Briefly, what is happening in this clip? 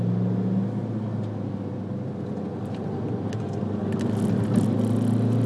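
Alfa Romeo MiTo engine and road noise heard from inside the cabin at track speed. The engine note runs continuously, its pitch stepping down and back up a few times.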